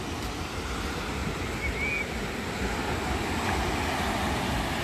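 Ocean surf breaking on the beach, a steady wash of waves, with wind rumbling on the microphone.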